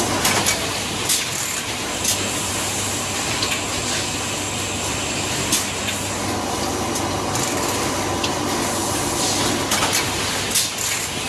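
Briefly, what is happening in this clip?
Cornetto cone filling and packing machine running: a steady mechanical drone with a low hum, broken by a few irregular sharp clicks and knocks from its moving parts.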